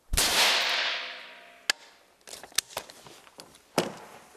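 One .308 rifle shot (168-grain hollow-point boat-tail round), a sharp crack about a third of a second in with a long echoing decay, fired at a 6 mm Hardox 500 steel plate. A few small sharp clicks follow near the end.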